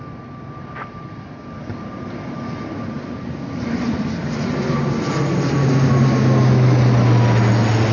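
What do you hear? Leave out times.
ATR twin-turboprop airliner passing low overhead on landing approach.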